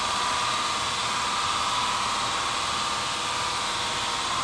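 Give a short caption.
Range Rover running on a rolling-road chassis dynamometer: a steady rushing noise of the drivetrain, tyres on the rollers and cooling air.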